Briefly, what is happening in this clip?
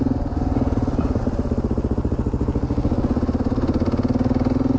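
Motorcycle riding on the open road.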